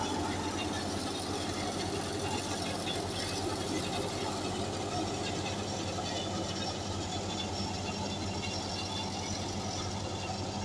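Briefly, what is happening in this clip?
Tractor-driven wheat thresher with blower running steadily under load as straw is fed in: a dense, even noise over a steady low engine hum.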